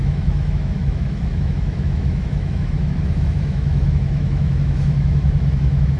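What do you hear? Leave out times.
Running noise heard inside a moving GO Transit bilevel passenger coach: a steady low rumble with a hum.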